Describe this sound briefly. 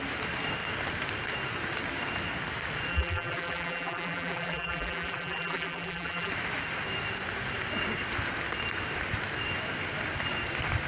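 Steady outdoor noise with a high, even drone, broken by scattered light taps and clicks from footsteps on a leaf-littered forest trail.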